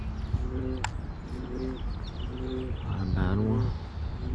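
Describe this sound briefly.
Birds chirping and calling, over a low pitched call that repeats regularly.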